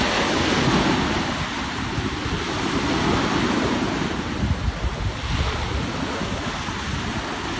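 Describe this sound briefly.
Small sea waves washing in and breaking at the shoreline.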